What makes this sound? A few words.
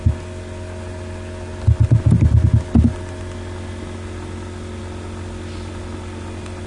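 keyboard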